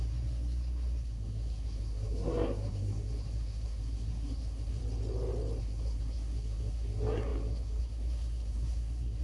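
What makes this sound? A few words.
car engine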